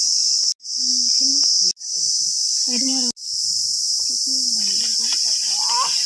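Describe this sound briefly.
Steady high-pitched insect chorus, cricket-like, that cuts out for a moment several times.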